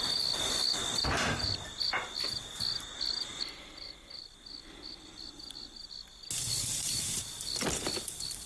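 Crickets chirping in a steady fast rhythm, with a dull thump about one and a half seconds in and another near the end as a child lands on a bed.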